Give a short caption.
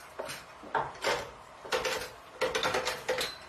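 Irregular metallic clanks, clicks and knocks as an old vertical frame saw is set up by hand with bars and tools, the saw not running.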